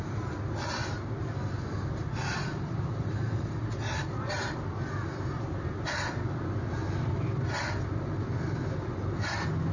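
A man's forceful rhythmic breathing, a sharp breath about every second and a half: yogic pranayama-style breathing while he recovers from hard exertion.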